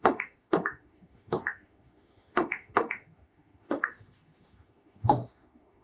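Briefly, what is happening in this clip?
Fingertip taps on a large touchscreen display's on-screen keyboard as a search is typed.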